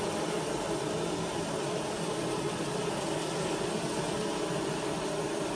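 Honeybee colony humming steadily in its wooden hive, a low even drone. The strong hum comes from the bees fanning to dry the nectar brought in that day, a sign of a good nectar flow.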